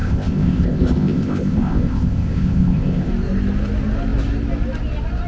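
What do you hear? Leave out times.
Outdoor market crowd ambience: scattered voices of passers-by over a low motor-vehicle drone.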